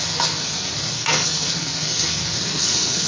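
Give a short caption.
Shredded vegetables and sauces sizzling in a hot aluminium karahi while a wooden spatula stirs and scrapes through them. A steady frying hiss with scattered sharp taps of the spatula on the pan.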